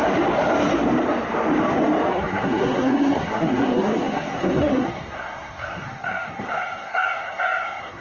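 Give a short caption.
Kintetsu limited express electric train passing at speed over a level crossing, its wheels clacking in a steady rhythm over the rail joints, with the crossing's warning bell ringing.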